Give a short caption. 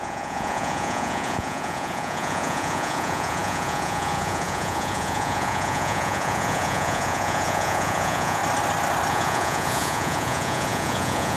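Freightliner diesel semi-truck engine idling steadily, heard up close, with a steady whine above the engine noise.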